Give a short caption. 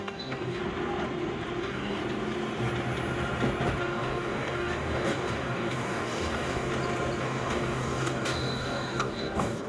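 Colour photocopier running an enlarged copy job.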